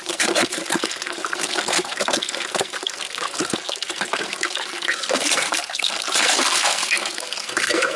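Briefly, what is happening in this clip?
Water running from a bamboo pipe and splashing into a hollow-log basin and metal pots, with hands working in the water.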